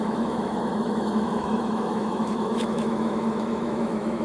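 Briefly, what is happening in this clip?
Tracked combine harvester's diesel engine running steadily.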